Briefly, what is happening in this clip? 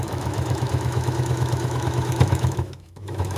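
Electric domestic sewing machine stitching through oilcloth in three runs separated by short pauses, the last run the shortest.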